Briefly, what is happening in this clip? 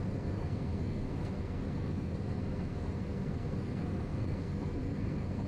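Combine harvester running steadily under load while cutting soybeans, heard from inside the cab: a constant low drone of engine and threshing machinery. Early on its unloading auger is running, emptying beans into a grain cart alongside.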